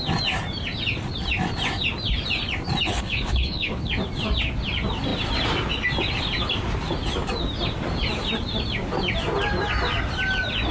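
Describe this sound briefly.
Cleaver chopping raw beef on a wooden cutting board: occasional sharp knocks.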